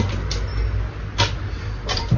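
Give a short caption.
Scattered clicks and knocks of hand tools and a valve spring compressor being worked on a small motorcycle cylinder head.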